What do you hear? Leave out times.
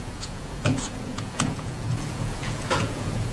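Scattered small clicks and taps of plastic wire connectors and cables being handled and plugged onto a robot's control board, about a dozen irregular clicks over a faint steady low hum.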